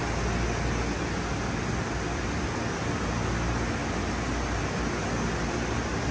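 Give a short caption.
Conveyor car wash tunnel running: purple cloth wrap brushes and black wheel scrubber brushes spinning against a car under water spray, a steady rushing noise with a low rumble underneath.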